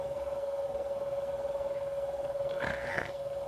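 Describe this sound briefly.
A steady high-pitched hum.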